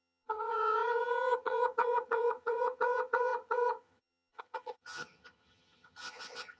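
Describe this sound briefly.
Farm birds calling: a fast run of repeated calls that fades out.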